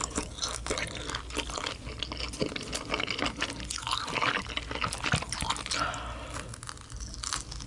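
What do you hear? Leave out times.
Close-miked chewing and biting of LA galbi, thin-cut marinated beef short ribs eaten off the bone by hand, making a dense run of small mouth clicks.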